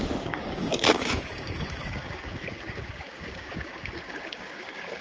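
River water running steadily at the bank, with a short noisy burst about half a second in.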